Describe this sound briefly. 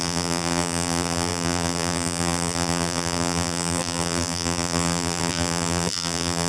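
Small metal parts clicking and clinking as turn-signal mounting brackets are handled and their bolts snugged up by hand on a motorcycle's front forks.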